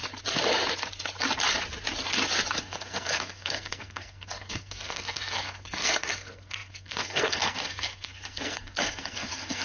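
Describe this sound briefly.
Crinkling of a red metallic foil gift bag as gloved hands gather its neck and tie it shut with gold ribbon, in uneven spells of rustling and crackling.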